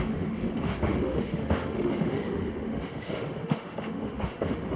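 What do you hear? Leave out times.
Bogie tank wagons of a freight train rolling slowly past, their wheels clicking rapidly over the rail joints with a steady rumble.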